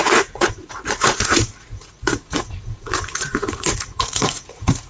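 Utility knife slitting clear packing tape on a cardboard parcel: irregular scratchy cutting and tearing strokes with crinkling tape and a few sharp clicks about four seconds in.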